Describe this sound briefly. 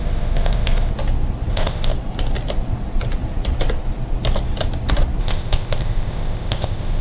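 Computer keyboard typing: irregular keystroke clicks as a few short words are entered, over a steady low hum.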